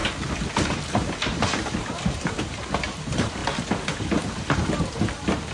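Large hail, some stones tennis-ball-sized, pelting down in a storm: a dense, irregular clatter of hailstone impacts over a steady hiss.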